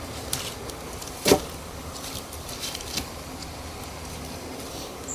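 Wooden poles knocking together as they are laid and shifted on a log shelter frame: one loud knock about a second in, with a few lighter wooden clicks around it.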